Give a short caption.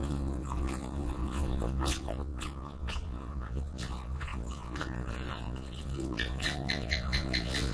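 Close-miked chewing of a large steamed chicken momo, with wet mouth sounds and small clicks and smacks of the lips and tongue.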